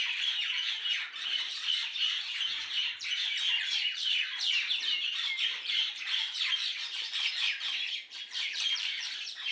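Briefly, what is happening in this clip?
A flock of birds chattering and squawking continuously in a dense, overlapping mass of calls.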